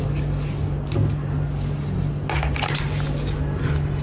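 Small plastic clicks and rubbing from a pocket mobile Wi-Fi hotspot being handled as a nano SIM card is pushed into its slot: a soft knock about a second in, then a quick cluster of sharp clicks near the three-second mark.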